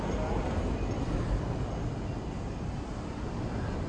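Shopping-mall ambience: a steady low rumble with indistinct voices of people in the concourse.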